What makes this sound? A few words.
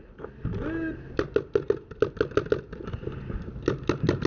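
paintball gun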